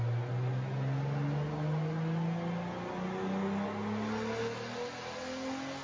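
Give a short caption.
Turbocharged BMW S54 straight-six in an E46 M3 making a loaded pull on a chassis dyno.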